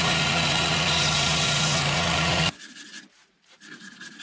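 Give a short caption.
An electric belt sander runs steadily while a wooden knife handle is ground against the belt.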